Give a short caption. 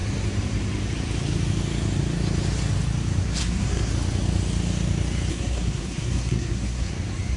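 A motor vehicle engine running, a steady low drone.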